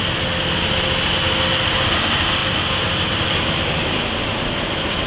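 Steady road and engine noise heard inside a semi truck's cab moving at highway speed, with a faint high whine running through it.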